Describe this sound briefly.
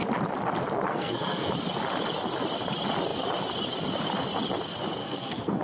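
Wind buffeting the microphone and choppy water rushing against a fishing kayak.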